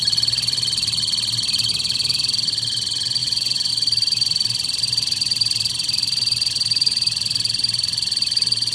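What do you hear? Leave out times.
Stainless steel stovetop whistling kettle whistling steadily at the boil: a high whistle over a rough hiss, which sounds weird because part of the kettle has broken.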